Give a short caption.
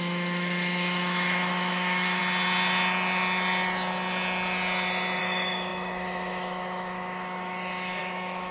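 Radio-controlled scale Bell 47 model helicopter flying: a loud, steady pitched drone of engine and rotors.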